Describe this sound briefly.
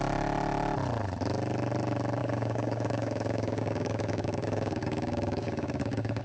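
Inline-four Kawasaki Ninja sport bike accelerating through an SC-Project slip-on exhaust.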